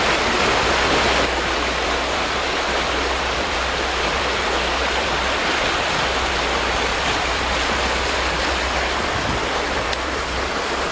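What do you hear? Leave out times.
Small river in spring high water rushing over a shallow rapid on a rock step, a steady full rushing, with a low rumble underneath.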